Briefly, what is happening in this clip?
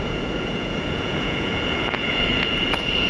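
NS Sprinter Nieuwe Generatie (SNG) electric train arriving.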